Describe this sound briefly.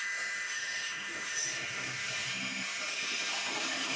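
Corded electric hair clippers buzzing steadily as they cut the hair at the side of a man's head.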